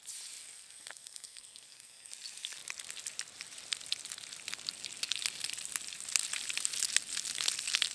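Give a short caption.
Bacon sizzling in a frying pan over campfire coals, full of sharp pops and crackles.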